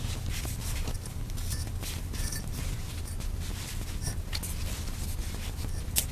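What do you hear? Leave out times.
Soft rustling and scattered light clicks as hands fold fabric points and push pins into a foam disc, over a low steady hum.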